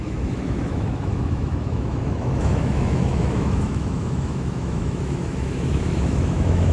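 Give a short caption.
Diesel engine of a Kobelco SK200 hydraulic excavator running steadily under digging load, mixed with passing road traffic.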